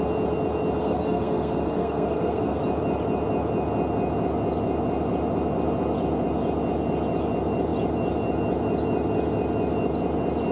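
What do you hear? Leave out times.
Diesel-electric locomotive running steadily at a standstill: a loud, even hum with a steady tone and a fast regular pulse.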